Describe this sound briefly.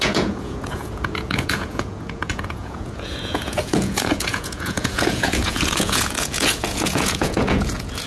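Clear plastic shrink wrap crinkling and tearing as it is peeled off a small cardboard box by hand.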